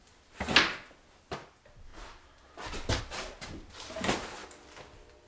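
A heavy cloth work jacket rustling and swishing as it is hung on a hook and handled, in several separate swishes, with a short light knock about a second in.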